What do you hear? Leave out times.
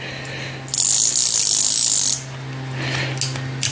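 Zebco 733 Hawg spincast reel's drag buzzing as line is pulled off against it in two long pulls, with single sharp clicks between them. The drag, rebuilt with new fiber drag washers, is paying out smoothly.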